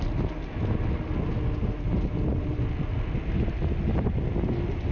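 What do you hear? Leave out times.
Steady rush of wind over the microphone of a camera on a moving bicycle, with a faint hum of tyres rolling on the paved trail.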